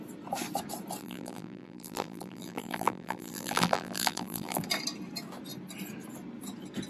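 Irregular light clicks, taps and rustling of hands handling small wires, rubber connectors and plastic parts on a backpack blower. The kill-wire extension wires are being worked loose and unplugged. A few sharper clicks come around the middle.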